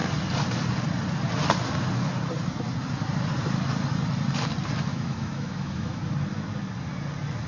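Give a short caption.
A steady low engine hum, like a vehicle idling, runs throughout. Over it come a few sharp crackles of dry leaf litter.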